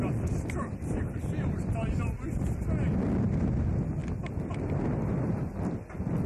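Wind buffeting a camcorder microphone, a loud uneven rumble, with indistinct voices of people standing nearby underneath it.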